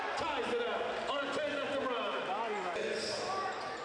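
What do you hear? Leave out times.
Basketball game sound in a large gym: a ball bouncing on the hardwood court amid indistinct voices of players and spectators, with the room's echo.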